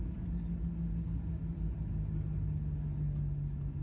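Cabin noise of a Boeing 737-800 rolling out on the runway after touchdown: a loud, steady rumble with a low hum that slowly drops in pitch.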